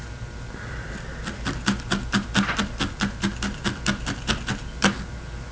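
Barbed felting needle in a pen-style holder stabbing wool roving into a burlap-covered pad, needle felting an ear into shape. It makes a quick, even run of soft ticks several times a second, starting about one and a half seconds in and stopping about five seconds in.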